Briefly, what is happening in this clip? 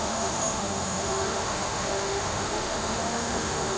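DJI Mavic Pro quadcopter hovering, its four motors and propellers giving a steady buzzing drone with slightly wavering pitch and a high whine on top.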